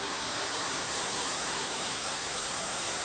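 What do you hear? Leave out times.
Airflow rushing over a wing-mounted action camera on a Graupner Cherry II electric glider in flight.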